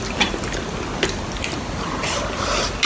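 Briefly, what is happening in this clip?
Mukbang-style eating: faint chewing, with fingers and a spoon working rice and rajma curry on steel plates. Scattered small clicks run throughout.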